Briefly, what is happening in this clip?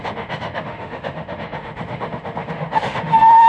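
Steam locomotive working a train past, its exhaust chuffing in quick beats that grow louder as it approaches.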